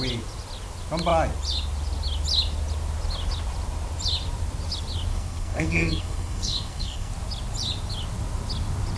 This is the sound of the enthusiastic sheepdogs herding the sheep at Burland Croft Trail. At different points in the recording you can hear the wind, the traffic on the road close by, and the low thunder of a lot of hooves moving in Unison across a field. You can also hear Tommy Isbister shouting commands to the dogs, and talking to me (some distance from the microphones) about the process of training sheep dogs. Although you can't hear what we're saying so clearly, I love the texture of chatting in this recording, because it reminds me of a lovely time, visiting with two amazing people. Tommy and Mary have been running the Burland Croft Trail since 1976, working and developing their crofts in a traditional way. Their main aim is to maintain native Shetland breeds of animals, poultry and crops, and to work with these animals and the environment in the tried-and-tested way that have sustained countless generations of Shetlanders in the past.